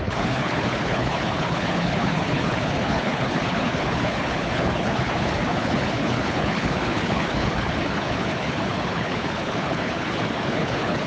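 Creek in flood, fast brown water rushing and churning past concrete bridge piers: a steady, unbroken rushing noise.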